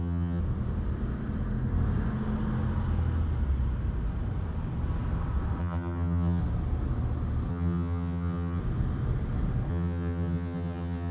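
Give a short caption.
Motorcycle engine idling steadily, with two slight swells in loudness.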